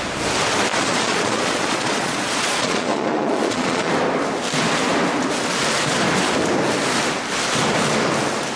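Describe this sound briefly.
Blue plastic bag being bunched and gripped by hand, crinkling and rustling loudly with many sharp crackles.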